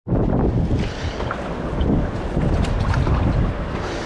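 Wind rumbling on the microphone, with the splash and drip of a paddle dipping into calm canal water in swells every second or so.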